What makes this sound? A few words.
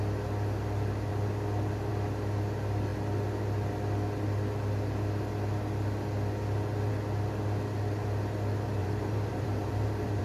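exhaust fan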